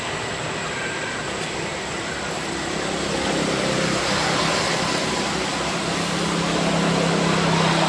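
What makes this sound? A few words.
traffic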